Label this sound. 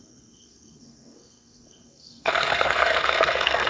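water splashing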